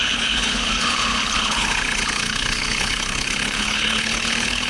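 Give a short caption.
Racing kart engine at full race pace, picked up by an onboard camera. Its revs climb on the straights and drop off into the corners, over and over.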